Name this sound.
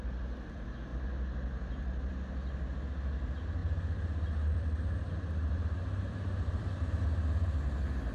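diesel train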